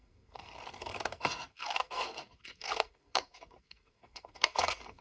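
Scissors cutting card stock, snipping off the corners of a scored square: a run of short crunchy snips about every half second, a brief pause, then more snips near the end.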